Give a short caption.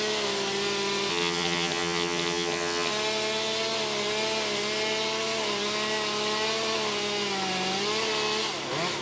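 A chainsaw runs at high revs as it cuts into a maple, its pitch dipping and recovering as the chain bites.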